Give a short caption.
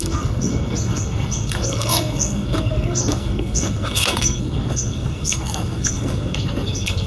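Mouth sounds of a person eating a leaf-wrapped bite of raw beef with crunchy fresh vegetables: scattered wet clicks and soft crunches of chewing.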